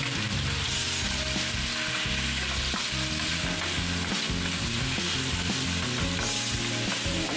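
Cubed chicken breast and vegetables sizzling in a stainless steel wok as they are stir-fried, with the ladle clicking and scraping against the pan at irregular moments.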